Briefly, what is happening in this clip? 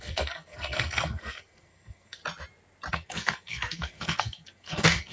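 Typing on a computer keyboard.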